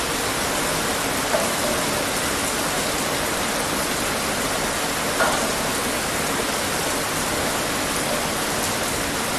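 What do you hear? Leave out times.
Steady rain: an even hiss of falling rain, with now and then a slightly louder patter of drops.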